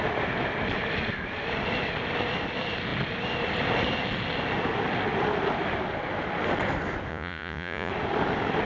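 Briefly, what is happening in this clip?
Wind rushing over the microphone of a soaring paraglider, rising and falling in strength as it flies, with a faint wavering tone underneath.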